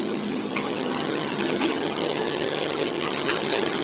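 Electric bumper cars running on the rink floor: a steady rolling rumble with a motor hum and a few faint clicks.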